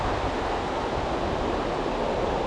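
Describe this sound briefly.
Rocky mountain stream rushing over a riffle.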